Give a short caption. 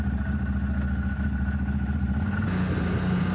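CFMOTO CForce 1000 quad's V-twin engine.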